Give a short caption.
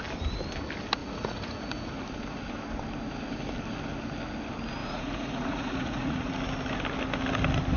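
Radio-controlled floatplane's motor and propeller running at takeoff power as it runs across the water and lifts off.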